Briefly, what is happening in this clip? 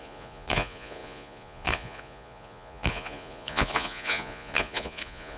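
Pickaxe and shovel digging around a tree stump in rocky dirt.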